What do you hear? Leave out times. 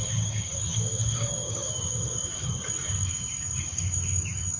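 Steady, high-pitched drone of insects calling without a break.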